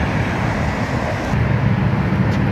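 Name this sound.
background hum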